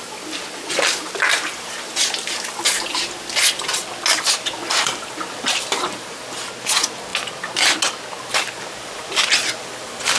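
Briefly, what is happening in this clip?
Seafood being handled wet.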